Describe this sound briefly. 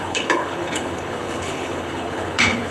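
Metal tongs clinking against a cooking pot as fried boiled eggs are lowered one by one into potato curry.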